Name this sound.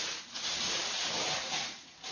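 packaging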